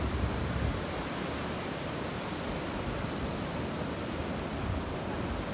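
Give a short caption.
Ocean surf breaking and washing up a sandy beach, a steady rushing noise, with gusts of wind rumbling on the microphone.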